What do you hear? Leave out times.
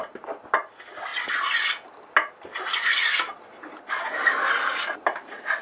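A hand blade paring and scraping a hardwood key (batten) for an icon board: a run of rasping strokes.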